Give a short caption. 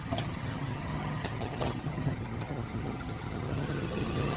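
Short clinks and knocks of a glass soda bottle being handled, over a steady background hum of passing street traffic.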